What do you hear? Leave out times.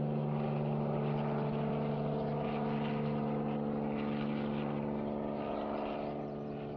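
Propeller aircraft flying over.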